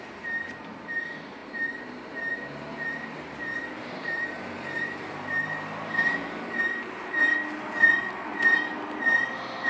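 A high squeak repeating evenly, about three every two seconds, growing louder over the last few seconds.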